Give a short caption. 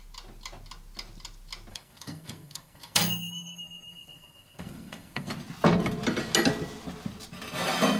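A string of workshop handling sounds: rubbing and scraping of a cloth against a steel hammer head.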